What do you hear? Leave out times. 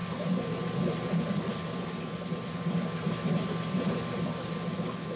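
Reef aquarium's pumps and water circulation running: a steady mechanical hum under a constant rushing water noise.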